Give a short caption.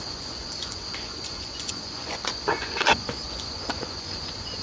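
Scattered faint clicks and knocks of metal hitch hardware and hand tools as a receiver hitch is bolted up under a pickup's rear frame.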